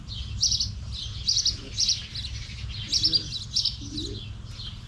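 Small birds chirping: a string of short, high chirps, several notes a second, over a low steady hum.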